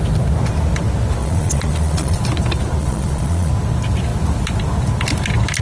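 A few small sharp clicks and rattles of a test probe and wiring being handled at a cam sensor connector, over a steady low hum.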